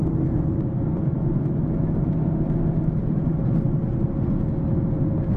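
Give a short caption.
Mitsubishi Fuso PA-MK25FJ medium-size diesel bus running, its engine and drivetrain humming steadily under way.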